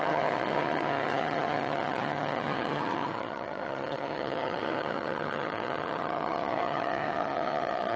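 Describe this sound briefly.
A Class 29 diesel sound file played by a DCC sound decoder through the speaker of a model Class 22 locomotive. The engine runs under power with turbo whistle.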